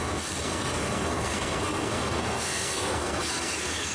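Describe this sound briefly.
Loaded freight cars, mostly tank cars, rolling steadily past at close range: steel wheels rumbling and clattering on the rail, with faint high wheel squeal that comes and goes.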